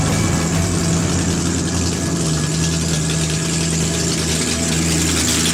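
Monster truck's engine running at a steady low speed, the pitch holding even as the truck rolls slowly forward.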